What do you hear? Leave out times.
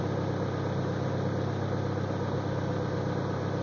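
A 2004 Kia Rio's 1.6-litre four-cylinder petrol engine idling steadily as a low, even hum, heard from inside the cabin. The engine is still cold, warming up after a cold start in deep frost of about −24 °C.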